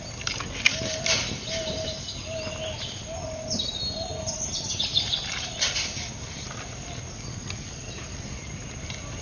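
A steady high-pitched drone of crickets, with a low call repeating roughly every half second through the first half. Soft splashes and clicks come around four and a half to five and a half seconds in, as chopped vegetables are dropped into a pot of simmering broth.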